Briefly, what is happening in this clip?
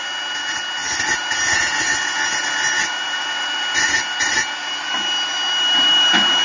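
Angle grinder cutting tile.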